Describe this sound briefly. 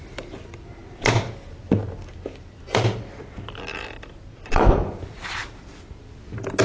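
A hand handling the plastic control panel of a Senci SC8000 generator makes a series of sharp clicks and knocks, about six of them.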